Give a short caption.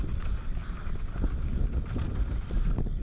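Mountain bike descending a rough dirt trail, heard from a helmet-mounted action camera: wind buffeting the microphone over a constant rumble of tyres on dirt and rock, with frequent knocks and rattles from the bike over bumps.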